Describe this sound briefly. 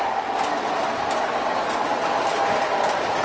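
O gauge three-rail model freight train rolling past, its wheels running on the metal track with a steady hum and light clicking over the rail joints.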